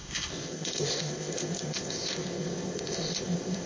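A 3 mm hex screwdriver turning a barrel locking screw out of an FX Crown air rifle's action, with scattered small clicks as the tool works the screw and the action is handled.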